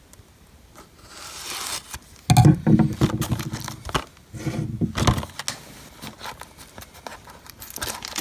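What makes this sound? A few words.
shrink wrap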